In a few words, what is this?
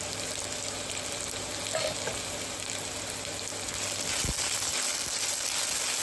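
frying onions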